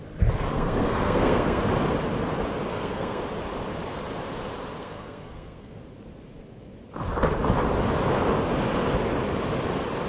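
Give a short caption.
Ocean waves breaking on a beach.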